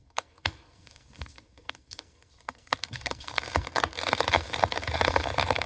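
Wood fibres in a fir's hinge cracking and popping as the cut tree starts to tip over. A few sharp cracks at first, then from about halfway a rapid crackle that grows louder and denser.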